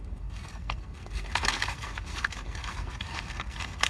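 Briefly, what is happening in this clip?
Close-up eating noises of a person chewing french fries.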